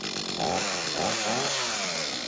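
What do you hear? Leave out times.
Makita petrol chainsaw being started: several short bursts as the starter cord is pulled.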